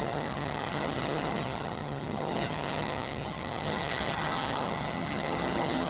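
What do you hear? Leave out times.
Jet engines of an Airbus A319 on final approach.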